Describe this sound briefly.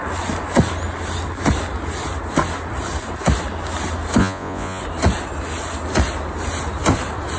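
Hatchet-like blade chopping into forest-floor turf alongside a wooden plank guide, cutting a strip of sod to be rolled up for covering a tar kiln.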